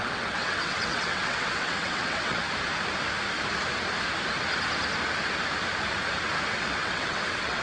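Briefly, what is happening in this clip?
A steady, even rushing noise.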